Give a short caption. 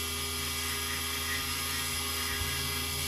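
Small bench lathe running at a steady speed, spinning a brass model locomotive wheel on its axle for cleaning, with an even motor hum and whine.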